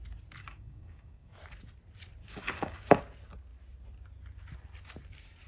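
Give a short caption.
Pages of a thick hardcover picture book being handled and flipped by a capuchin monkey's hands: a scattered series of short paper flicks and rustles.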